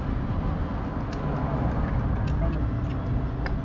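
Wind buffeting the microphone in a steady low rumble, with a few sharp clicks of oyster shells knocking together as they are handled.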